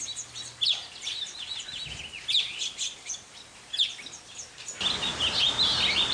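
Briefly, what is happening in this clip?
House finches chirping at the nest: the adults' twittering calls and the nestlings' high, rapid begging calls while being fed. The chirping runs on in several stretches that switch abruptly between a fast, even, very high trill and lower, irregular twittering.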